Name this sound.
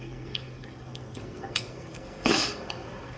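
person eating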